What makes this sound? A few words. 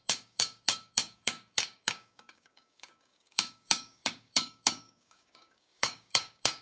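hammer on anvil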